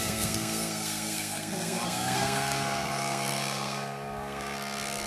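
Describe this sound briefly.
Saito 100 single-cylinder four-stroke glow engine and propeller of a large RC J3 Cub model plane in flight.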